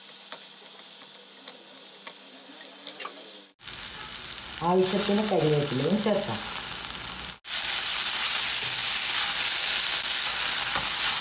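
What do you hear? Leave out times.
Sliced-onion masala sizzling in a non-stick frying pan over a gas flame as it is stirred, heard in several short stretches with abrupt cuts between them. In two stretches the sizzle is much quieter, under a low hum.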